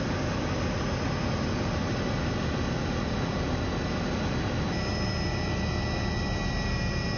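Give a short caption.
Helicopter engine and rotor running steadily, heard from inside the cabin.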